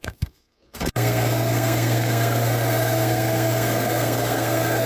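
Two short handling knocks, then about a second in a carpet-shampoo extractor cuts in loud and runs steadily: its vacuum motor gives a constant low hum under a rushing hiss.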